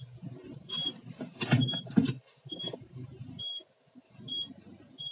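Aftermarket two-sensor rear parking sensor (DOMO) beeping as the car reverses toward an obstacle: short high beeps about once a second, coming a little faster toward the end as the gap closes. Two sharp knocks about one and a half seconds in are louder than the beeps.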